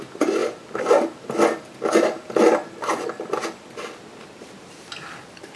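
A glass light bulb being screwed into a porcelain lamp socket, its metal base grating in the threads with each twist, about two twists a second, stopping about four seconds in.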